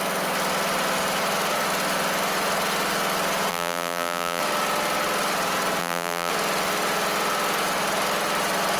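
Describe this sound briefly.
Newly installed Briggs & Stratton lawn tractor engine running steadily at idle after its first start following an engine swap.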